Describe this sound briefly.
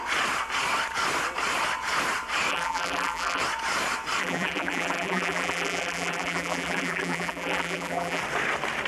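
Crosscut saw bucking a white pine log.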